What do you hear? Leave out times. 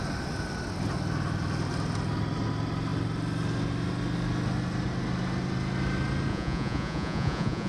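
Honda Shadow 750's V-twin engine running at cruising speed, with wind and road noise on the bike-mounted camera.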